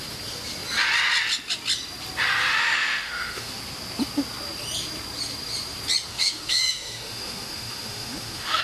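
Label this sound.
cockatoo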